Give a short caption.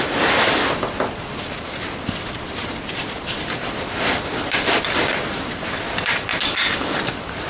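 Small belt-grinder parts being handled and fitted by hand.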